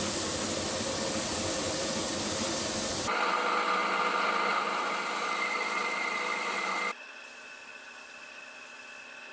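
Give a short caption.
Paint spray gun hissing as base-coat paint is sprayed onto a steel caravan chassis and its brackets. It is heard in several joined clips that change suddenly in level and tone.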